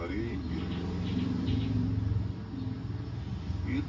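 A steady low rumble, like a nearby motor vehicle, under a man's faint, murmured speech.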